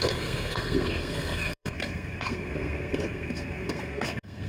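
Metal ladle knocking and scraping against an aluminium karahi as chicken curry is stirred: a handful of sharp, separate clicks over a low hiss.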